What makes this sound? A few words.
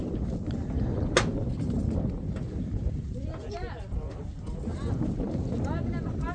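trowel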